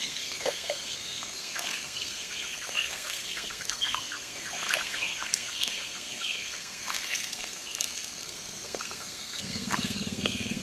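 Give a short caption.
Tropical outdoor ambience: many short bird chirps and calls over a steady high insect drone.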